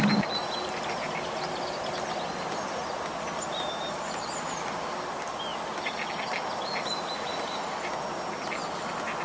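Waterfowl calling in several short runs of quick quacking notes over a steady background hiss, with a few thin high calls of small birds.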